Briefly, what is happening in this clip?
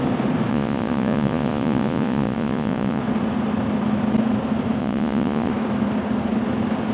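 Semi truck's diesel engine running steadily with a constant low hum.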